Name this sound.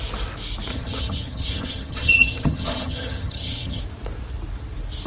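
Stirling engine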